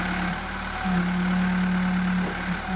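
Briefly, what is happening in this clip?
Hyster H155XL 10,000 lb forklift's engine running, its speed stepping up and down several times as the truck is driven and the mast raises and lowers the forks, with a steady high whine over it.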